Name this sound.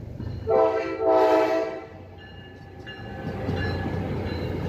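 train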